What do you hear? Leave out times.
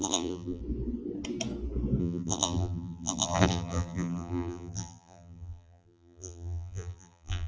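Computer mouse and keyboard clicks at irregular intervals, single sharp clicks and short clusters, with quiet gaps between.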